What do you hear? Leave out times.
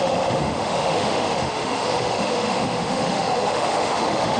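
DB Cargo Class 66 diesel freight locomotive passing at speed.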